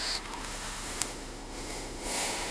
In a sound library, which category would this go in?
Sound effects > Objects / House appliances